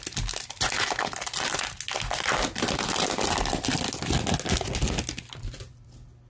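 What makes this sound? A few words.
card wrapper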